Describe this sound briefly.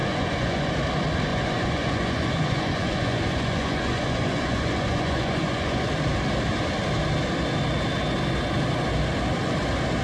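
Boeing 787 jet engines running steadily: a continuous rush of noise with a fixed whine.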